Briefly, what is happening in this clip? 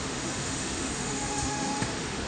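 Bag-in-box flake weighing and filling machine with a vibrating net weighing scale, running steadily with a mechanical hum. Several sharp clicks and knocks sound over the hum.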